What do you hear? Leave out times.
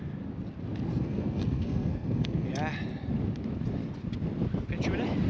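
Wind buffeting the microphone.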